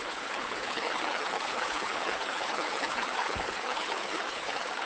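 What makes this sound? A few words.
running water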